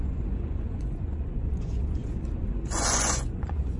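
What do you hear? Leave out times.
Thick ramen noodles slurped in bursts.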